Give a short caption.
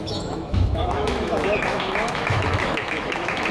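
Table tennis rally: the celluloid ball clicks sharply off bats and table over the steady chatter of a busy sports hall.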